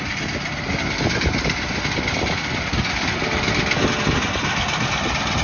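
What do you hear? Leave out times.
A small engine running steadily, with gusts of wind on the microphone.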